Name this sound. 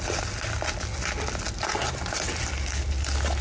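bubble wrap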